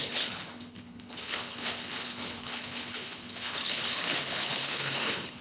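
Plastic Lego parts bag crinkling as it is handled and pulled open, the crackling loudest for a second or so about four seconds in, with loose bricks shifting inside.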